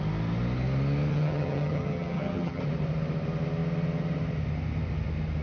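Motorcycle engine heard from the rider's seat, accelerating with its pitch rising for about three seconds, then shifting up a gear and running steadily at lower revs.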